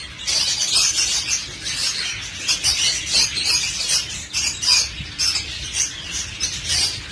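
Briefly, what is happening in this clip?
Many small birds chirping continuously.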